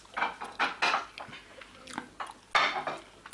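Plates and cutlery clinking and clattering during a meal, a string of short sharp knocks with one loud clatter nearly two and a half seconds in.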